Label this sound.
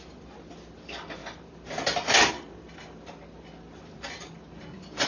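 household clatter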